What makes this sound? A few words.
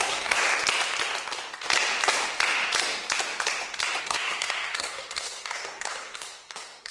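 applause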